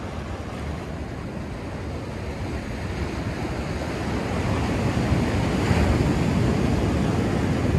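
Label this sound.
ocean surf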